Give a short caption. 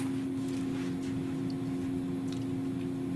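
Room tone with a steady low electrical hum and a few faint clicks.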